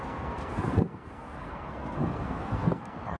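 Outdoor street ambience: a steady wash of traffic noise with some wind on the microphone, and a vehicle passing about half a second in. The sound cuts out to silence just before the end.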